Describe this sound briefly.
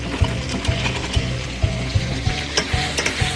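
Chicken breasts sizzling as they brown in hot oil in a stainless steel pan. Through the hiss come sharp clicks and scrapes from a wooden spatula and a fork as the pieces are lifted and turned.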